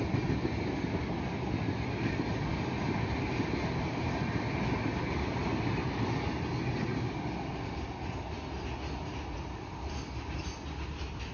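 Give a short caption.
LHB coaches of a Rajdhani Express passing at speed, a steady rumble and clatter of wheels on the rails.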